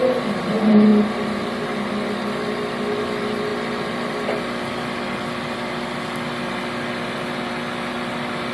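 Steady mechanical hum from running aquarium equipment, made of several steady tones, with a short louder low tone about half a second in.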